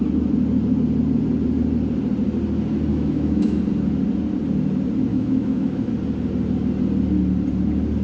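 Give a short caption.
Aston Martin Zagato's 6.0-litre V12 running at a steady idle.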